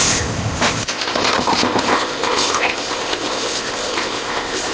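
Hands pressing and rubbing butter into a flour mixture on a wooden board: a faint run of soft pats and rubbing as the butter is worked in.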